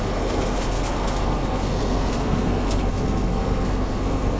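Underfloor Gardner 5HLW five-cylinder diesel of a 1959 Bristol MW5G coach running steadily under way, heard from inside the saloon behind the driver, with road noise and a few light clicks.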